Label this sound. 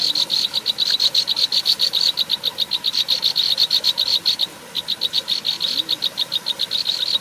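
animal call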